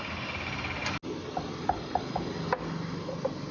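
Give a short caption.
Light taps and knocks on a wooden board as small balls of puri dough are cut and pressed flat by hand, over a steady low hum of background noise.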